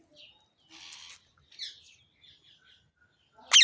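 Rose-ringed parakeet giving faint, scattered chirps, then near the end a burst of loud, shrill screeches.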